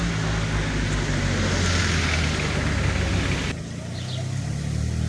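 A steady low hum with a rushing hiss over it. The hiss cuts off suddenly about two-thirds of the way through. A few faint bird chirps follow.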